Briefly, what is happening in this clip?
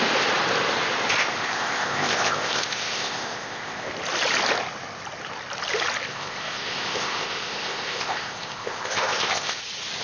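Small waves washing in and splashing over shoreline rocks, with a steady wash of water behind.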